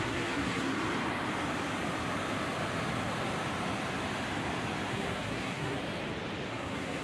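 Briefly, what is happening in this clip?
Steady rush of flowing and falling water from a waterfall and stream.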